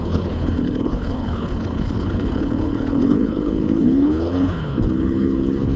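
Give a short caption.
Dirt bike engine running on a rocky trail.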